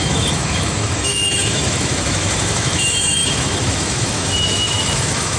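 Steady road traffic rumble, cut by two short, bright vehicle horn honks about two seconds apart.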